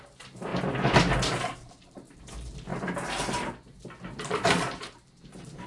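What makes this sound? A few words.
marbles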